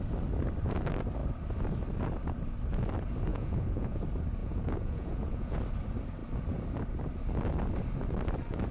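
Heavy wind buffeting the microphone, gusting unevenly, over the diesel engine of a Tata Hitachi long-reach excavator running as it lowers its boom into the water.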